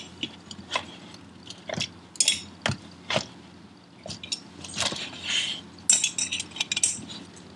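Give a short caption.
Small ratchet wrench and metal turbocharger parts clicking and clinking irregularly as bolts are worked and the housing is handled on the bench.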